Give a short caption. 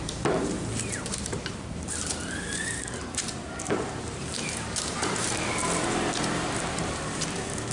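Rubber squeegee scraping white plastisol ink across a wooden-framed silkscreen, in strokes with short knocks between them.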